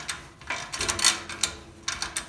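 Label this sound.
ratchet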